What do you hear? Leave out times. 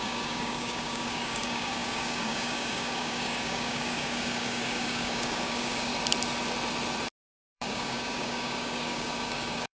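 Steady machine hum with a constant low tone and a higher whine over a noisy drone.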